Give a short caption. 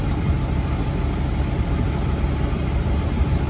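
A diesel truck engine idling steadily, a constant low hum with no change in pace.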